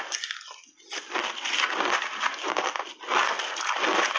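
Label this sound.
ice chewing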